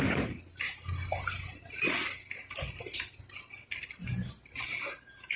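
A bowl set down on a table with a sharp knock, followed by small eating sounds: fingers picking up rice and soft chewing, with light clicks and a dull thud near the end.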